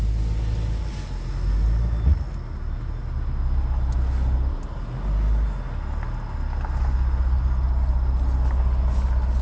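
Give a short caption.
Jeep engine and drivetrain running with a low rumble while it reverses slowly out of shallow water, heard from inside the cabin.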